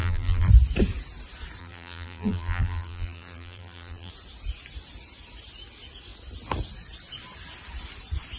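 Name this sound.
insects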